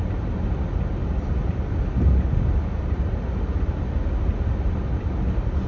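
Car cabin noise while driving on a snow-covered road: a steady low rumble of the engine and tyres.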